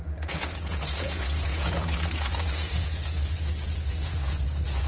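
Static hiss from the speaker of a Retevis Ailunce HS4 10-metre radio, switched on and receiving. A click comes first, and the steady hiss starts abruptly about half a second later.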